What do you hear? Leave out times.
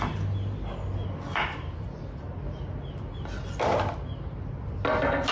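A knife chopping on a wooden cutting board.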